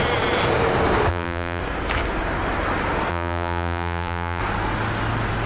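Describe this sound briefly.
X'trapolis electric commuter train running past along the platform: wheel and rail noise with a steady motor whine and a few brief squeals.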